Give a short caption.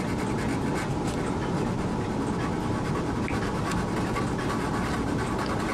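A foam-backed sanding stick being rubbed over a grey plastic model part to sand it flush, a steady scratching.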